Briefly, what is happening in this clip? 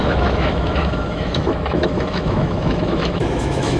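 Steady rumble of a vehicle driving on a wet highway, heard from inside, with a few short knocks.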